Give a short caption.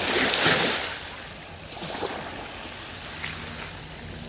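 Small waves washing up on the shoreline right by the microphone, coming in as irregular splashing surges.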